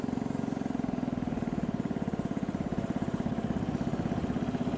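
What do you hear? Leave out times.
Small boat engine running steadily, driving a wooden longboat along a river.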